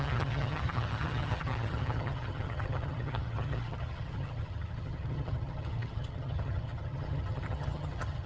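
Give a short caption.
Motorcycle engine running steadily on the move, with wind rushing over the microphone.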